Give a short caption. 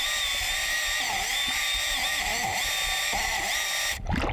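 Hydraulic chainsaw cutting through an old wooden piling underwater, its chain dulled by gravel and cutting slowly.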